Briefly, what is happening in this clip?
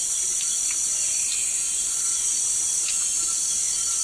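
Night insect chorus: crickets keep up a steady, high-pitched trill, with a few faint clicks over it.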